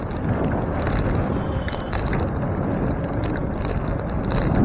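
Riding noise from a bicycle: wind buffeting the handlebar camera's microphone, with tyres rumbling over the road surface.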